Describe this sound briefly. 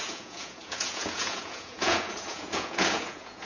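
Glossy plastic shopping bags rustling and crackling as they are folded and pressed into a cardboard box. A string of short, sharp crinkles and knocks.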